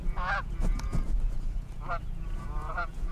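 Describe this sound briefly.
Canada goose honks and clucks, repeated in short quick series.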